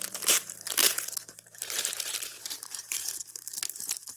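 Clear plastic sleeve crinkling as paintbrushes are unwrapped by hand: two louder crackles within the first second or so, then quieter, scattered rustling.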